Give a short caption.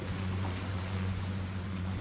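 Motorboat engine running at a steady speed, a low even drone with the rush of water and wind noise over it.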